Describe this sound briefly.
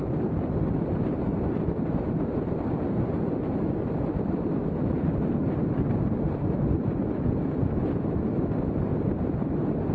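Kawasaki ZX-6R inline-four engine running under way through a string of bends, muffled inside the GoPro housing on the mirror arm, under steady wind rush over the microphone.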